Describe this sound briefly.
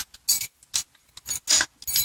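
A ring of keys jangling while a gun lock is unlocked with its key.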